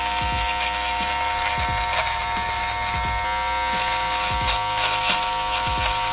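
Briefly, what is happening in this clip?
Brio Beardscape electric beard trimmer, fitted with its zero blade, running with a steady high hum while it cuts beard hair along the chin line, with light crackles of the blade on the hair.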